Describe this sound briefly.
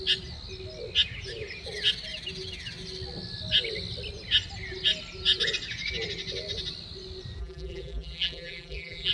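Birds chirping in woodland: many short, sharp high calls come in clusters throughout, over a steady high hiss.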